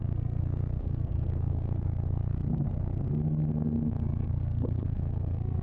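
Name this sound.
SUV engine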